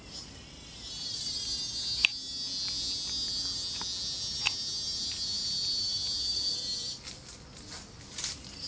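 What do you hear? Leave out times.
Outdoor insects.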